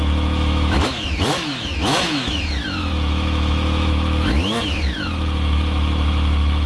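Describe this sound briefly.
2011 Triumph Street Triple 675's inline three-cylinder engine idling steadily.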